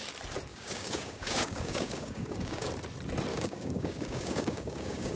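Wind buffeting the microphone of a phone hanging from a kite, with scraping and rustling as the phone drags across dry straw stubble before being lifted; one louder rustle about one and a half seconds in.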